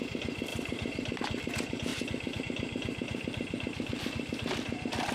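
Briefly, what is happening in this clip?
A small engine running steadily, its even rapid pulse going on throughout, under a steady high-pitched tone.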